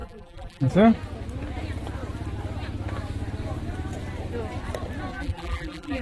Tambon Ban Kat, Amphoe Mae Sariang, Chang Wat Mae Hong Son, Thailand - Markt Mae Sariang
Visiting the Thursday Market in Mae Sariang, me and my 2 sons (10 and 14), with vendors from the mountain minorities who speak their own languages. Around half into the recording my son is asking me to fake taking a selfie in order to get a photo of this ›cruel‹ woman who was selling turtles, supposedly for eating. My son hated this and became a vegetarian after having seen those poor animals. At around 2/3 into the recording 4 or 5 policemen asked us to have a selfie taken together with them; they were very friendly and kind.
23 August